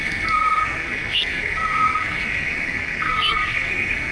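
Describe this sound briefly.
Outdoor wildlife soundscape.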